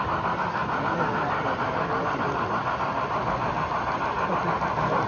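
N scale model train running on the layout track: a steady mechanical running sound, with the chatter of a crowd underneath.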